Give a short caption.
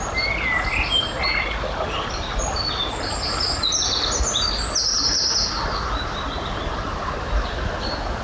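Forest stream running steadily, with songbirds singing in quick runs of repeated high chirps.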